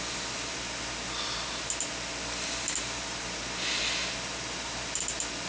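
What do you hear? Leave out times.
Computer mouse buttons clicking about a dozen times, several in quick pairs: double-clicks that open icons on the Amiga Workbench desktop. A steady low hum runs underneath.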